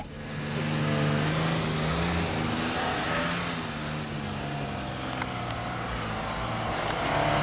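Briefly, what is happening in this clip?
Toyota Land Cruiser Prado's engine revving hard while trying to drive up a sandy hill.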